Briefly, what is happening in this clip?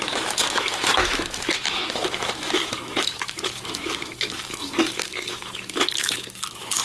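Close-up eating sounds: biting into a crispy fried chicken sandwich and chewing French fries, with irregular crunches, clicks and wet chewing sounds.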